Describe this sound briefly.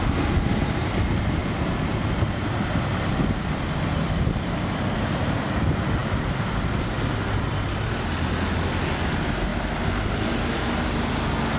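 Busy road traffic close by: cars and a skip-loader truck driving through an intersection, a continuous mix of engine hum and tyre noise with no let-up.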